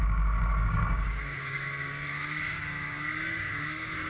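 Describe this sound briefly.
Snowmobiles running at speed.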